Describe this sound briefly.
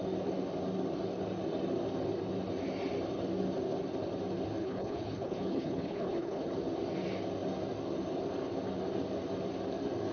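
Gulab jamun balls frying in hot oil over a gas burner: a steady hiss.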